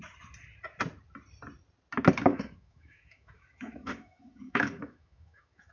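Hand handling of tools and parts on a workbench: a few irregular clicks and knocks, the loudest clatter about two seconds in. The angle grinder is not running.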